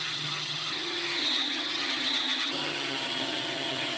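Electric angle grinder running steadily as it cuts through a clear acrylic sheet. About a second in, its whine sags and wavers in pitch for a couple of seconds as the disc bites into the plastic, then it steadies again.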